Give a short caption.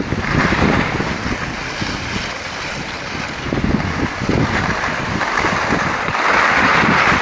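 Skis sliding and scraping over packed snow, with wind rushing over the microphone.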